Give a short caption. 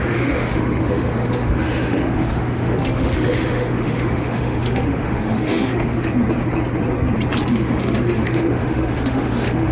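Close-up eating sounds: chewing mouthfuls of rice and curry, and wet squishing as fingers mix rice with curry gravy on a plate, with scattered small clicks. A steady low hum runs underneath.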